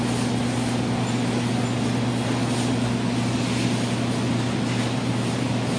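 Steady low mechanical hum over an even background hiss.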